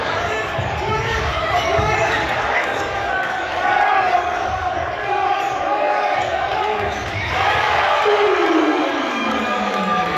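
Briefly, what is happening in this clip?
A basketball dribbled on a hardwood gym floor during live play, low thuds under constant voices of players and spectators in a large hall.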